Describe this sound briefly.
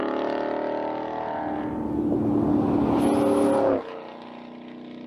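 Shelby Mustang Super Snake's supercharged V8 accelerating hard through the gears: its note climbs and drops back at each shift, several times over.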